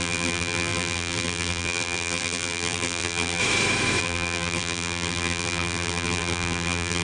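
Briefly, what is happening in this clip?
Tractor engine running steadily while a Spearhead Excel 565 reach-arm hedge cutter's flail head cuts a hedge, with a steady high whine over the machine noise.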